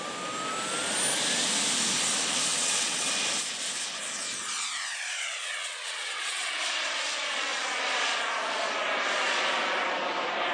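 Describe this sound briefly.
Radio-controlled model airplane motors whining in flight, with a thin high steady tone over the engine sound.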